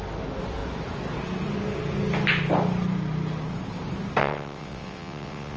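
A pool shot: sharp clicks of pool balls being struck, two about a quarter second apart at about two seconds in, then a third click about two seconds later. A low hum swells under the first two clicks.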